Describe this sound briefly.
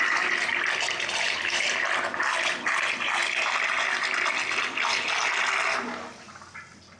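Water churning and splashing in a plastic tub, stirred up by a small homemade water-jet thruster (an electric motor in a PVC pipe) running underwater.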